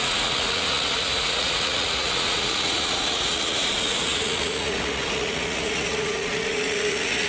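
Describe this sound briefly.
Lufthansa Airbus A380's Rolls-Royce Trent 900 jet engines running at taxi power as the airliner rolls past.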